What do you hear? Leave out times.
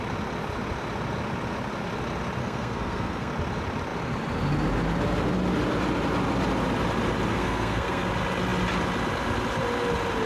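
Mack LEU garbage truck's engine revving to drive the hydraulics as the front-mounted can is raised over the cab and dumped.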